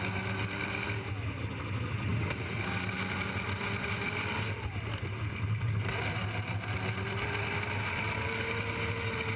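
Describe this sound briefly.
Electric drive motor and drivetrain of a Power Racing Series kart (a rebuilt Power Wheels ride-on) running at speed. Its whine climbs in pitch several times as it accelerates out of turns and drops as it slows, over a steady low hum.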